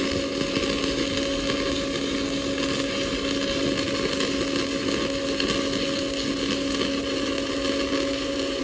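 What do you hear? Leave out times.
Shielded metal arc welding with a 7018 electrode at about 135 amps DC electrode positive on quarter-inch mild steel: the arc burns with a smooth, steady crackle and sizzle as the bead is run along the butt joint, over a steady low hum.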